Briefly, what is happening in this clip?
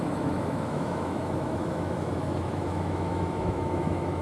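PKP Intercity passenger coaches rolling along the platform with a steady rumble, a low hum and a thin steady whine.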